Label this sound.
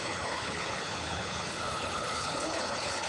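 RC vehicle motor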